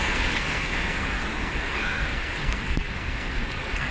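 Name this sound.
sea waves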